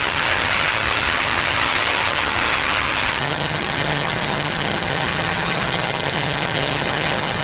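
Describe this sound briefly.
Bridge water-curtain fountain: rows of fine jets falling from the bridge's edge into the canal, a steady dense hiss and patter of water hitting water.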